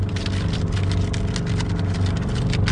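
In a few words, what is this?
boat engine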